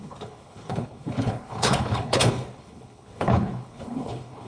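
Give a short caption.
An IKEA Maximera kitchen drawer being handled on its metal slide rails.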